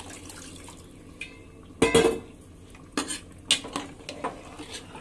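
Steel ladle stirring beef pieces in water in an aluminium pressure cooker, clinking and scraping against the pot in irregular knocks, the loudest about two seconds in.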